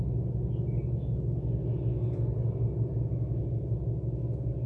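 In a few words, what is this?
hum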